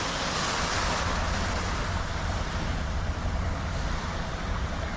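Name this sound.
waves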